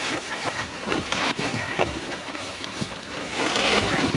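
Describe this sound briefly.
Plastic bags, snack packets and cardboard boxes rustling and crinkling as they are rummaged through and pulled from a dumpster, with occasional knocks.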